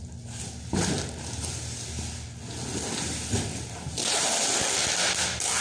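A large plastic-wrapped cardboard box being handled during packing: a knock about half a second in, then a loud scratchy noise lasting nearly two seconds, then a short thump near the end.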